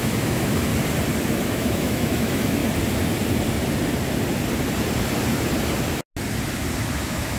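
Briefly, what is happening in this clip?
Waterfall in heavy flow: white water pouring through a rocky gorge with a loud, steady rush.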